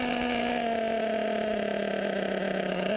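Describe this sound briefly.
HPI Savage radio-controlled monster truck's engine running and revving up and down as the truck drives.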